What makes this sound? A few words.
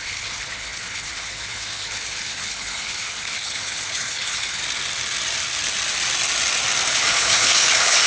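model steam locomotive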